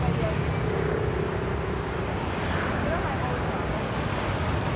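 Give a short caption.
Steady road traffic noise from a busy city street, mostly motorbikes passing close by, with faint voices underneath.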